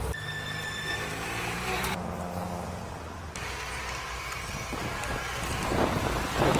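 Car engine running, heard through several abrupt cuts between shots, with a rising rush of noise near the end.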